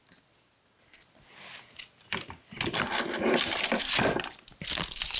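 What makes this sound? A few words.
clamps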